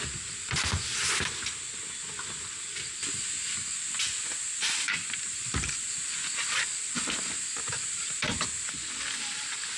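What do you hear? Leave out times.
Scattered clicks, knocks and rustles as folding camp-table panels and bedding are handled, over a steady high hiss.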